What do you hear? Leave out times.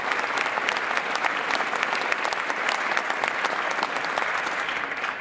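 Concert audience applauding.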